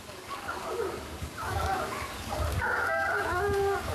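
Hunting dogs baying on a wild boar's trail, a series of drawn-out yelping calls that grow louder from about halfway through, with rustling and footfalls through undergrowth.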